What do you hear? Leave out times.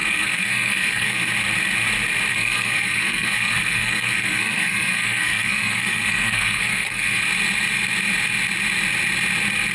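Race car running steadily at speed, heard from beside its front wheel and suspension.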